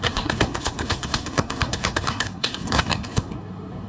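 A deck of tarot cards being shuffled by hand: a quick run of card slaps, about six a second, that stops about three and a half seconds in.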